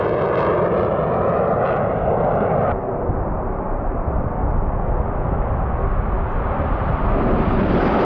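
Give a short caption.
RAF Eurofighter Typhoon FGR4 fighters, each with twin Eurojet EJ200 turbofan engines, taking off at full power.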